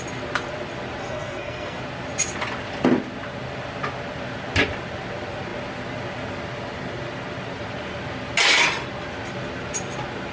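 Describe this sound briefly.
Kitchen handling sounds.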